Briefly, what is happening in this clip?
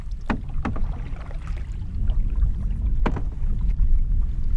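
Canoe being paddled on a lake.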